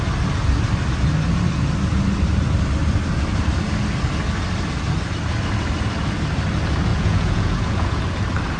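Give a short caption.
Motor vehicle running, a steady low rumble.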